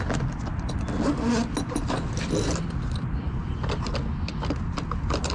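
Hand tools clinking and rattling against each other in an open tool bag as they are rummaged through, with scattered sharp metallic clicks.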